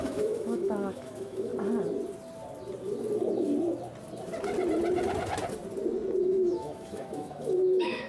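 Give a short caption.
Pigeons in a loft cooing continuously, many low coos overlapping and rising and falling in pitch.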